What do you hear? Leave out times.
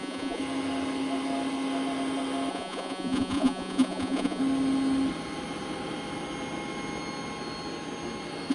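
Creality CR-X 3D printer printing in PLA: its stepper motors whir in short changing tones as the print head moves, over a steady fan hum.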